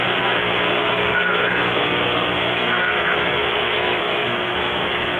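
Steady hiss and electrical hum from an outdoor wildlife camera's microphone, with two faint short whistled notes about a second and a half apart.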